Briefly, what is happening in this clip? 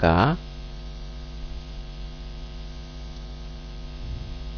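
Steady electrical mains hum, a low buzz with a ladder of evenly spaced overtones, running under a few short bursts of a man's voice.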